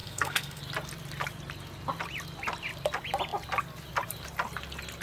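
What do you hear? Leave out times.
A group of ducklings peeping continually, many short high chirps overlapping.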